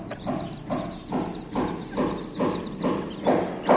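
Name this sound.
chicken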